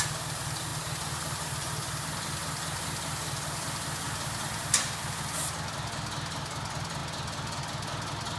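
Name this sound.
tractor engine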